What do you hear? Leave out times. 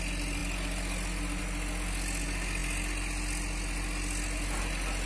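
Engine of construction machinery running steadily at a constant speed, a continuous low hum with no change in pitch or level.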